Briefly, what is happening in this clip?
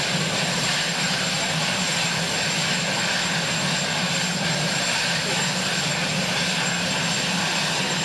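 Marine One, a Sikorsky VH-3 Sea King twin-turbine helicopter, running steadily while parked on the ground.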